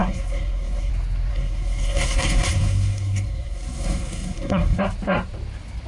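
Brown hens sitting on the nest in straw, giving low, short clucks: two at the start and a quick run of three about four and a half seconds in.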